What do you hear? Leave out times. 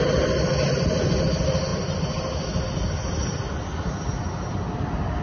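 Diesel engine of a Doosan road-rail wheeled excavator running as it travels along the track.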